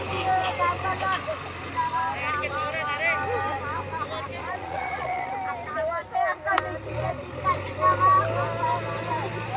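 JCB backhoe loader's diesel engine running steadily, with people talking over it.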